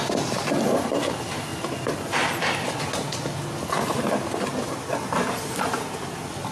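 Scattered light taps and scuffs of a baby macaque's hands and feet pawing and climbing on a hard black round top, irregular and unevenly spaced.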